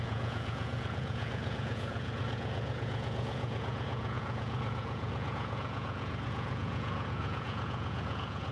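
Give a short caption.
BNSF diesel-hauled freight train passing close by.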